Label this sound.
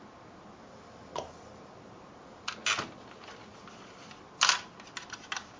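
plastic model parts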